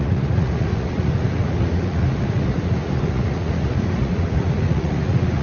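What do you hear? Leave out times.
Waterfall pouring into a rock pool: a steady, even rush of falling water.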